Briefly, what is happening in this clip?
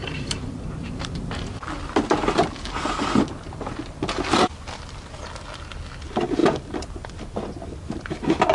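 Handling noises.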